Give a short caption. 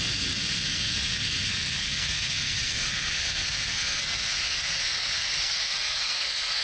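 Compressed air hissing steadily out of the tank of an Ingersoll Rand 60-gallon air compressor as the tank is bled down, with moisture blowing out along with the air.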